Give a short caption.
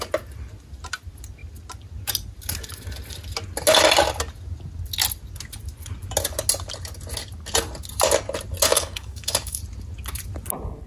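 Irregular crunches and knocks of ice being broken from icicle-hung rock and gathered into a metal pot.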